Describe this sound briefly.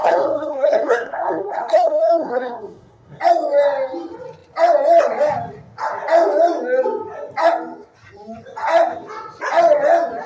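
Shelter dogs in their kennels barking, yipping and howling, the calls overlapping almost without a pause.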